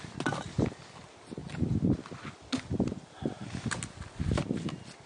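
Firewood being split by hand: irregular dull knocks with a few sharp cracks of wood.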